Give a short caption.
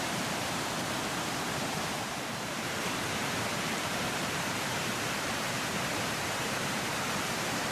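Waterfall running full in the rainy season, pouring over rock into a plunge pool: a steady, loud rush of water.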